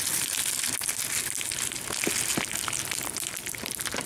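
Cocoa Krispies puffed-rice cereal crackling and popping in the bowl as milk soaks into it: many tiny, quick, irregular snaps.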